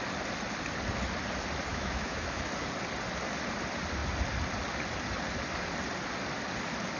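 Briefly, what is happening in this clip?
Shallow stream running over rocks.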